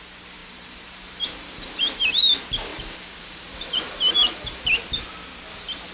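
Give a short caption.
Whiteboard marker squeaking against the board as Arabic script is written.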